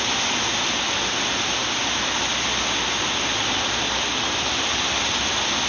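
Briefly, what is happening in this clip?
Steady hiss of rain falling on a city street, mixed with the tyre hiss of traffic on the wet road.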